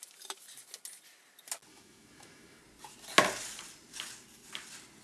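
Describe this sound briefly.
Light clicks and knocks of small wooden blocks being picked up and handled on a cutting mat.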